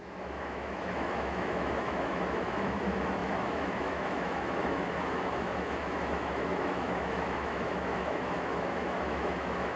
koeln, street after heavy rain - koeln, street gutters after heavy rain
recorded june 22nd, 2008, around 10 p. m.
project: "hasenbrot - a private sound diary"
Cologne, Germany